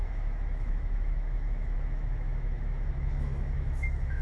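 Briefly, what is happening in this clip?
Bus engine running with a steady low drone.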